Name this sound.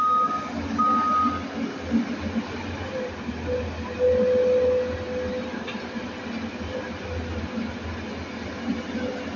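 backup alarm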